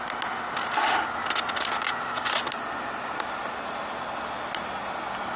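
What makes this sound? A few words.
clicks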